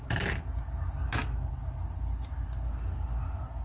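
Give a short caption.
Washi tape and its clear plastic dispenser being handled on a craft mat: a few scattered clicks and knocks.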